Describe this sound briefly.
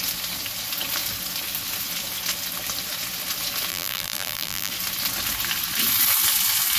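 Diced potatoes and sliced red onion sizzling as they fry in a wok, with a spatula stirring them and ticking against the pan.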